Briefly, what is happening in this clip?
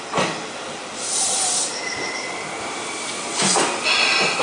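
Tobu 10030 series electric train arriving and braking to a stop. Several loud hisses of air come from the brakes.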